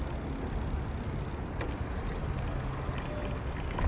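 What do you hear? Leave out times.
Bicycle riding over paving stones: a steady rushing of air and tyre noise.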